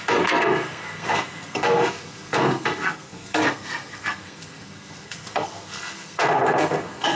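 Irregular knocks and clinks of kitchen utensils against dishes, about a dozen, the loudest about half a second in and near six and a half seconds in.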